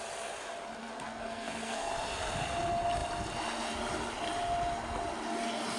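Streamline RC Thrasher electric RC jet boat running in tight circles, its motor and jet pump giving a steady whine as it churns up the water. Wind rumbles on the microphone for a few seconds in the middle.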